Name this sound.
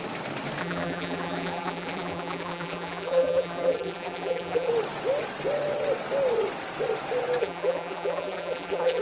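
pigeon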